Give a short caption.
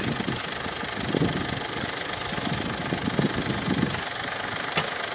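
Ford Endeavour SUV's diesel engine idling steadily.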